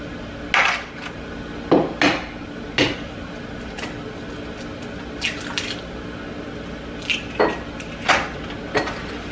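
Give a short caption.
Eggs being cracked open over a plastic blender cup: a series of sharp taps and shell cracks, some in quick pairs.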